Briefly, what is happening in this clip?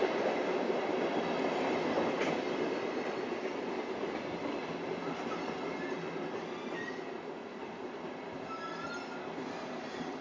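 SBB electric locomotive and passenger coaches passing along the platform.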